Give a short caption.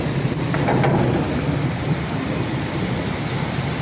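Heavy rain pouring onto a flooded asphalt road, a dense steady hiss of drops splashing into standing water. Under it, a low rumble of rolling thunder swells and fades.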